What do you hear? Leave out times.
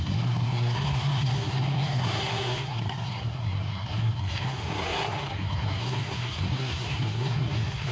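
Demolition derby cars' V8 engines running and revving, with metal-on-metal crashes as the cars ram one another several times.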